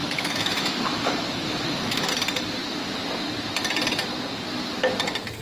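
Hand tool chipping and scraping caked manure in the scraper channel, in short bursts of rapid scraping and clicking, with one sharp knock about five seconds in.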